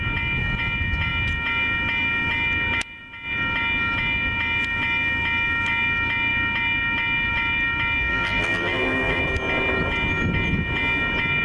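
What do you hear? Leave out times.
Railroad grade-crossing bells ringing steadily with repeated strokes as a Metra commuter train approaches.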